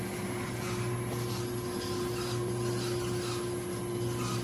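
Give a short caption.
Universal tensile testing machine running steadily while its crosshead pulls a polyurea test strip during a tensile and elongation test. A constant motor-and-drive hum runs with an uneven rubbing, scraping noise over it.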